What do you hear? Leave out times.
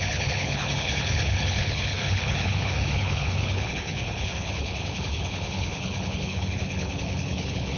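Small electric hobby-grade RC truck driving over snowy grass: its motor and gears whine, the pitch rising and falling with the throttle, with scattered sharp clicks and knocks from the chassis over bumps.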